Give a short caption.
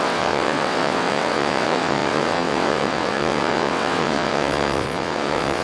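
Whitewater river rapids rushing over boulders: a loud, steady wash of churning water.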